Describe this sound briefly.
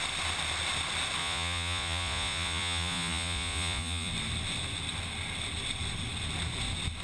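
Race car at track speed heard from a camera mounted outside on the hood: steady wind rush over the microphone with the engine running underneath.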